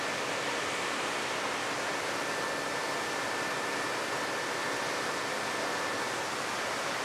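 Steady, even background hiss with a faint thin whine held throughout, and no distinct events.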